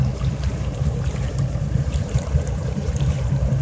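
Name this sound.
boat engine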